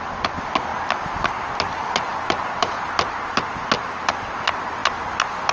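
Small sledgehammer tapping the edge of a sheet-metal roof flashing box, light metal strikes at an even pace of about three a second. It is bending the flashing edges inward and down around the mast pipe so they can be sealed with roof tar and mesh.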